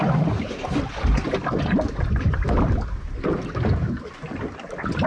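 Small fishing boat at sea: a low steady rumble with water noise, and irregular knocks and clatter on deck.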